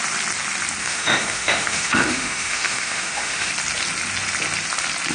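Chopped onion, green chilli and ginger sizzling steadily in hot oil in a nonstick pan. A wooden spatula knocks against the pan three times near the middle.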